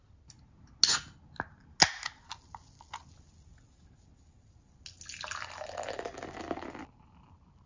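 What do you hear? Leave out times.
A run of tableware handling sounds.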